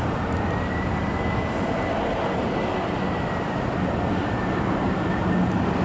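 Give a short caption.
Steady rumble of mixed vehicle and traffic noise.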